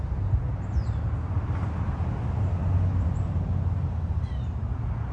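Outdoor background: a steady low rumble with a few faint, high, falling bird chirps, heard three times.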